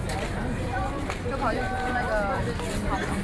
Sanchong, New Taipei city - SoundWalk
5 October 2012, ~22:00